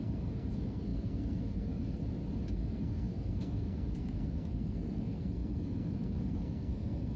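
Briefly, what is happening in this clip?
Cabin noise inside an Airbus A321-231 airliner on approach: a steady deep rumble of airflow and its IAE V2500 turbofan engines.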